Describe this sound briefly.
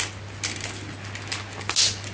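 Snap-off utility knife slitting packing tape on a cardboard mailer: faint scattered clicks, scrapes and crinkles as the blade and fingers work the tape.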